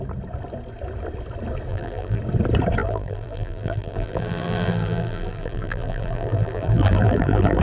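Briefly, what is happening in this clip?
Scuba diver breathing through a regulator underwater.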